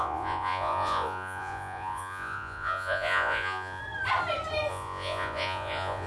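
A siren wailing, its pitch slowly falling, rising and falling again, each sweep lasting about two seconds.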